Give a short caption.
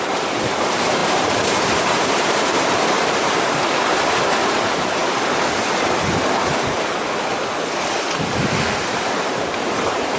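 Sea surf washing steadily.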